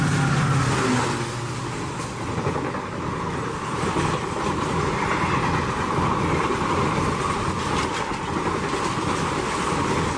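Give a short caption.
WDP4 diesel-electric locomotive, with its EMD two-stroke V16 engine, passing at high speed.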